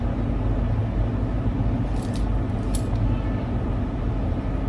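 Steady low room hum, with a few faint, light clicks about two to three seconds in.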